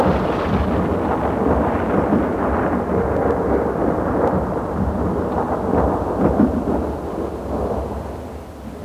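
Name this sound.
rumbling noise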